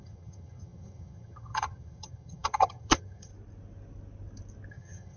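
Light clicks and taps of a clear plastic mini snow-globe toy being handled and fitted together: one click near the start, a pair about one and a half seconds in, and a quick cluster a second later ending in the loudest snap.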